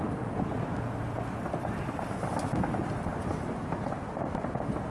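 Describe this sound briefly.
Aerial firework shells bursting: an irregular run of booms and sharp pops over a steady rumbling background.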